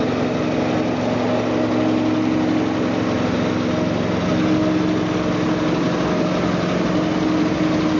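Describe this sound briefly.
Semi-truck diesel engines idling: a steady, even drone with several low hum tones held throughout.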